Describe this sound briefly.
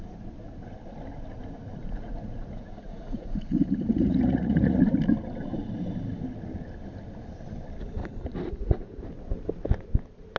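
Scuba diver's exhaled regulator bubbles heard underwater.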